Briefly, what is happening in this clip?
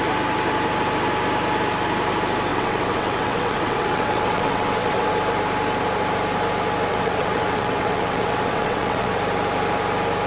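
Air-cooled 25 hp flat-four engine of a 1949 Volkswagen Beetle (Hebmüller cabriolet) idling steadily. A steady high whine runs over the engine note, the distinctive whine credited to the cooling fan rather than the engine.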